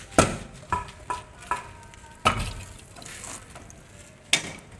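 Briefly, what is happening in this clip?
Hammer knocks on lightweight aerated concrete (AAC) blocks as they are tapped and set into a wall: about half a dozen sharp, irregularly spaced knocks.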